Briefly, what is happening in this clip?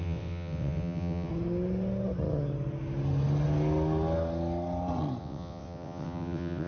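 BMW M3 sedans accelerating hard away from the meet.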